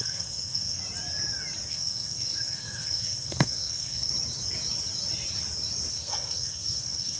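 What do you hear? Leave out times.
Steady high-pitched insect chorus.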